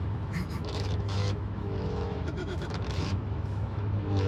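Loud, raspy aftermarket exhaust on a Honda, heard from a car following close behind: a steady low drone whose pitch rises and falls as the car accelerates and eases off, with a ragged rasp on top that sounds like a goat vomiting.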